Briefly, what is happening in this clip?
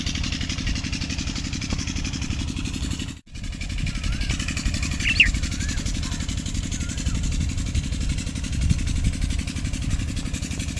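Steady low engine hum.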